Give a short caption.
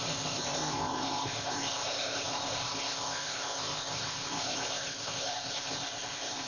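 300 W pulsed laser cleaner running as it strips paint and rust off bare metal: a steady electrical hum with a high hiss over it.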